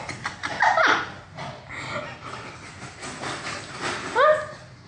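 Border collie vocalizing: two quick yips falling in pitch about a second in, then a single rising yelp near the end.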